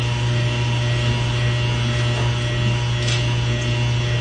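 Steady low electrical mains hum, an unchanging drone with no other sound over it.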